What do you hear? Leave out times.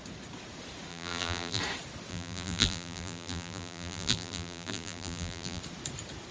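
Continuous typing on a 2007 Apple aluminium keyboard with numeric keypad (A1243). Its low-profile scissor-switch keys make quick, short clicks at an uneven rhythm.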